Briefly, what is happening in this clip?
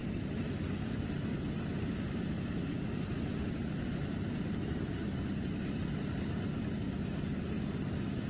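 Seaplane's propeller engine droning steadily in flight, heard from inside the cabin: a constant deep hum with no change in pitch or level.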